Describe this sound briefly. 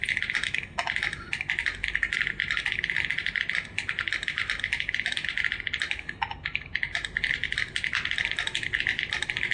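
Typing on a Gamakay K87 acrylic mechanical keyboard fitted with KTT Kang White linear switches and XDA-profile keycaps, built to be loud.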